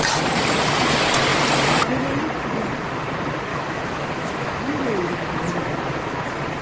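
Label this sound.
stream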